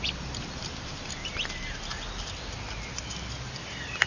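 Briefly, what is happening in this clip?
A group of ducklings feeding from a plate: quick, irregular taps and clicks of bills pecking at the feed and the plate, with short high peeps among them.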